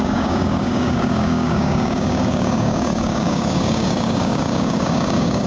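Engines of several small race cars running together as they lap a dirt oval, a loud, steady buzzing drone.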